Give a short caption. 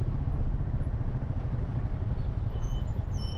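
Motorcycle ride through street traffic: a loud, steady low rumble of engine and road noise at riding speed.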